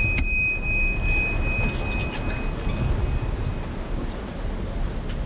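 Bicycle bell rung twice, about half a second apart, each ding ringing on and fading over a couple of seconds, over a low rumble of wind and street noise.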